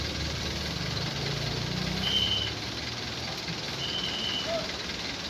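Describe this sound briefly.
Engines of trucks and cars idling in stopped traffic.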